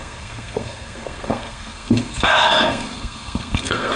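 A person taking a sip of beer from a glass mug: faint small handling sounds, then a short noisy sip lasting about half a second past the middle.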